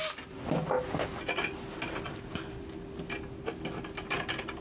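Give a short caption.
Power drill boring an extra-long bit through a 6x6 hemlock timber in several loud runs, broken by short pauses, its pitch wavering under load. Later a socket ratchet clicks rapidly as a nut is tightened on threaded rod.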